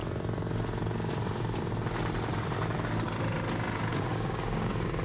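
Pneumatic jackhammer hammering steadily into hard clay: a rapid, continuous rattle over a steady low hum.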